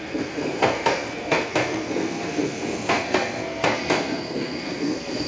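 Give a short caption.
KRL Commuter Line electric train running along the platform: a steady rail rumble with wheels clacking over rail joints, often in quick pairs.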